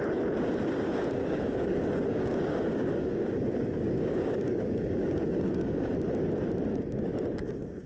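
Air rushing over the microphone of a skydiver's camera during a parachute descent, a steady rushing noise that dies away shortly before the end as the skydiver touches down.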